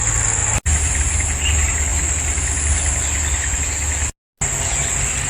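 Insects chirring as one steady high drone over a low rumble, the whole sound cutting out for an instant twice.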